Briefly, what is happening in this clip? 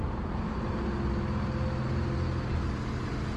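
Diesel engine of a refuse-compactor truck idling with a steady low hum.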